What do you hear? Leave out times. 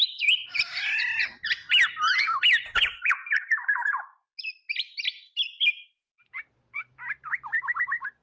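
Black-naped oriole calls.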